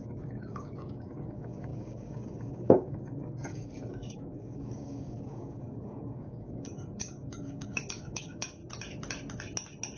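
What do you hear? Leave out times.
A spoon clinking against a bowl in quick runs of small clicks as sauce ingredients are spooned in and stirred.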